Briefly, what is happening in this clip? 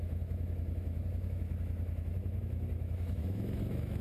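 Can-Am Outlander 1000 ATV's V-twin engine running steadily as the quad is ridden along a rough trail.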